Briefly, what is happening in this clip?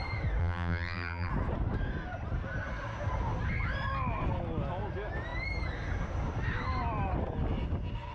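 Riders' voices on a fast-spinning fairground ride: whoops and shouts that rise and fall in pitch, over a constant low rumble of the moving ride and air on the microphone.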